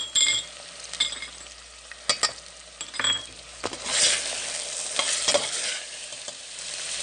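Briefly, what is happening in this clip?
A steel spoon stirs boiled beef and spice masala frying in oil in a pot, scraping and clinking against the pot over a steady sizzle.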